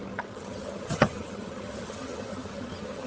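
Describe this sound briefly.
Honeybee colony buzzing in a steady hum around an opened hive. A few sharp knocks and clicks of the hive boxes and frames being handled.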